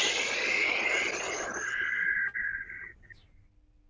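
A long, slow exhale blown out through the mouth close to the microphone: the four-count breath-out of box breathing, fading away after about three seconds.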